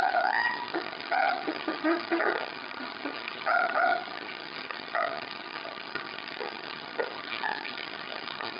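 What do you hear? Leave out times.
24-day-old Border Collie puppies whimpering and yipping in short, high squeaks while they crowd around a food tray to eat. The calls come in quick clusters.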